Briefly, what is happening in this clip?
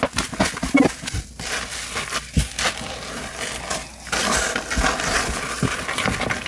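Wet, soapy sponges dusted with powder being pressed and squeezed by gloved hands: an irregular run of small crackles and squishes.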